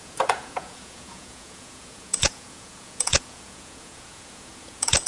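Three sharp computer mouse clicks, each a quick pair of ticks, spaced unevenly over a few seconds against quiet room tone.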